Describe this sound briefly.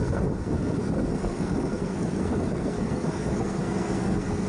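Refrigeration condensing unit running: a 13 HP Copeland compressor humming steadily under the rush of air from its two condenser fans.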